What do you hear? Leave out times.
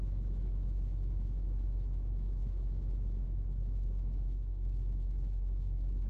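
Truck driving along the road: a steady low rumble of engine and road noise, the empty truck pushed about by strong wind and rain.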